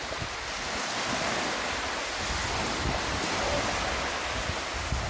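Small waves washing onto a sandy shore, with gusts of wind rumbling on the microphone.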